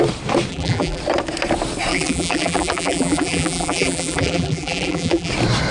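Irregular plastic clicks, knocks and scraping as an electric boat-inflation pump and its corrugated hose are handled and set up on the boat's PVC fabric. The pump is not running.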